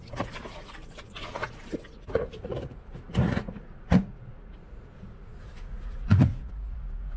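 Wet squishing and clicking of hands mixing raw chicken wings in marinade in a plastic bowl, followed by several sharp plastic knocks as a plastic lid is pressed on. The loudest knock comes near the end.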